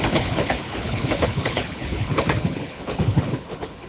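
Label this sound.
train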